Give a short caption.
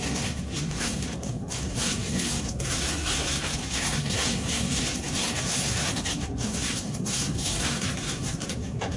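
Light scraping of a wooden spoon stirring thick melted chocolate in a saucepan.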